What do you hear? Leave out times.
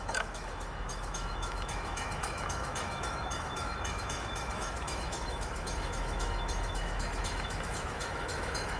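Diesel freight locomotives, an SD60M leading, approaching with a steady low engine rumble that grows slightly louder.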